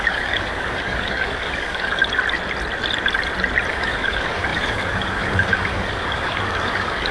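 Playback of a sonification of river data during a thaw: a steady recording of a river flowing, with small clicks and tinkles scattered over it. It starts suddenly.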